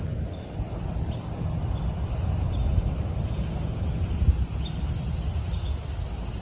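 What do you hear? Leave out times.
A golf iron strikes the ball out of a sand bunker.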